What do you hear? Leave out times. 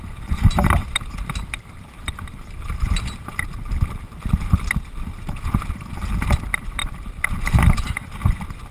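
Mountain bike riding down a rough dirt singletrack: a steady, uneven rumble of tyres on dirt, wind and the bike's parts rattling, broken by irregular knocks from bumps.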